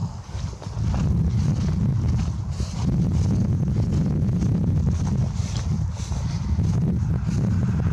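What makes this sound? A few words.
wind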